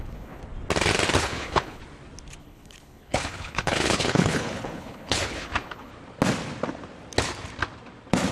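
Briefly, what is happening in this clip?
Aerial firework shells bursting in a continuous string of sharp bangs, each fading off in a rumble.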